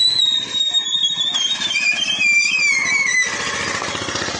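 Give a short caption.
Motorcycle engine running at idle, a steady low pulsing.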